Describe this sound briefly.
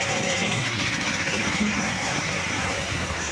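Busy roadside street noise: traffic running past, with people's voices mixed in, at a steady level.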